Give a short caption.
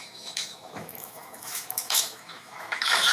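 A baby macaque picking at bits of food on wet concrete: faint scattered clicks and wet scuffs.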